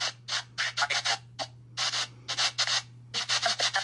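SBX12 Spirit Box app on a phone sweeping through FM radio channels, giving loud, choppy bursts of static a few times a second with short gaps between them. A steady low hum runs underneath.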